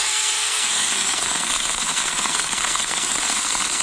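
Battery-powered Seesii mini chainsaw running at full speed, its small electric motor and chain cutting through a standing sapling about seven-eighths of an inch thick. The sound starts suddenly and holds steady.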